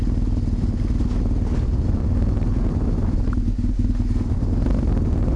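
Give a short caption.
BMW HP2's 1170 cc boxer-twin engine running steadily.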